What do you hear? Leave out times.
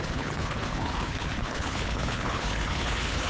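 Traffic on a wet city street in steady rain: tyres hiss on the soaked road as cars pass through the intersection.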